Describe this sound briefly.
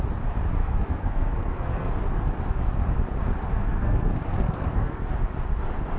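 Wind buffeting a bike-mounted action camera's microphone while riding, over steady traffic noise.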